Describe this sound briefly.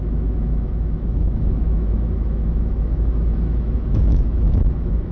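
Steady road and engine noise of a car driving at highway speed, heard from inside the cabin with a heavy low rumble.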